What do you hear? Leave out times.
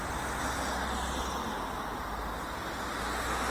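Steady outdoor urban background noise: a low rumble of road traffic with a steady low hum running under it.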